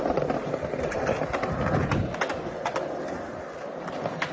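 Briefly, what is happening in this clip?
Skateboard wheels rolling on concrete, broken by sharp snaps of the tail popping and the deck and trucks slapping down on landings during flip tricks.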